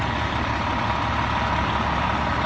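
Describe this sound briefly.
Fire vehicles idling: a steady engine drone from a fire truck and a fire department Ford Explorer SUV, with a steady high whine over it.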